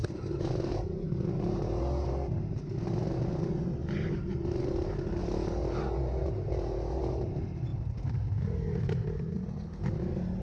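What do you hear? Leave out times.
Off-road vehicle engine running steadily under load on a rocky trail, with scattered clatter, knocks and scrapes from the rough ground.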